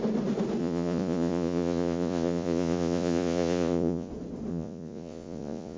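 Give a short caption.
S15 class 4-6-0 steam locomotive No. 30506 at work, its exhaust beating as it draws close and passes below.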